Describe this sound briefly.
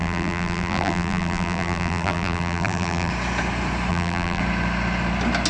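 JCB 3DX backhoe loader's diesel engine running steadily under load while the backhoe arm digs and swings, with scattered short knocks and clanks from the bucket and soil.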